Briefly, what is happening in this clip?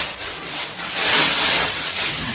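Plastic wrapping crinkling and rustling as it is pulled off a chopper's clear plastic bowl.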